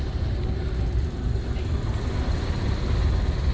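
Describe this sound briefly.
Strong storm wind buffeting the microphone on an open ferry deck.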